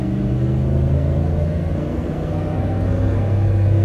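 Ram 1500 pickup engine heard from inside the cab, running at high revs and pulling steadily as the truck speeds up still held in first gear. The transmission will not upshift, a fault the owner ties to the battery having gone flat and been jump-started.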